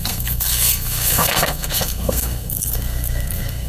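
Pages of a picture book being turned and handled: a few soft paper rustles, the loudest about one and a half seconds in.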